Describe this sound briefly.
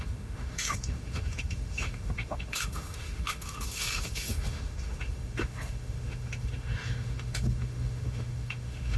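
A person biting into and chewing a slice of pizza, faint throughout.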